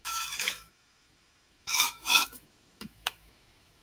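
Sips from a drinking tumbler: three short, noisy slurping sips in the first two and a half seconds, then two small clicks about three seconds in.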